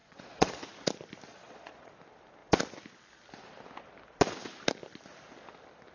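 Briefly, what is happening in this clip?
Weco Full House set of 19-shot fireworks cakes firing.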